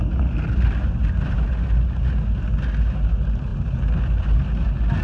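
Loud, steady cabin rumble of a BAe 146 jet airliner rolling down the runway just after touchdown: engine noise and wheels on the runway, heard from inside the cabin.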